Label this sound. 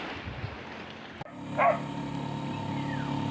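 dog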